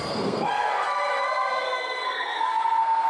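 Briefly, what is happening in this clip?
Volleyballs being struck and bouncing on a hardwood gym floor, with players' voices and calls echoing through a large sports hall.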